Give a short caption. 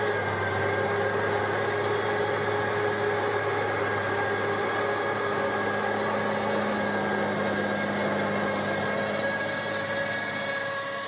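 New Holland T7 210 tractor's six-cylinder diesel engine running under load, pulling a rotary harrow across the field.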